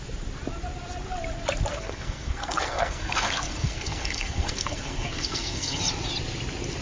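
Pond water sloshing and dripping as a person wades waist-deep and moves a bamboo tube fish trap through the water, with a cluster of small splashes about three seconds in.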